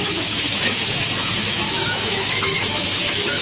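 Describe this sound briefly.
Oil sizzling steadily under raw-banana slices shallow-frying in a nonstick pan, with a few faint clicks as the slices are turned by hand.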